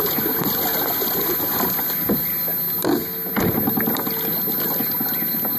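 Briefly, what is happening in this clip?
Knocks and rattles on a small boat's hull and gear, with water sounds and a low steady hum underneath.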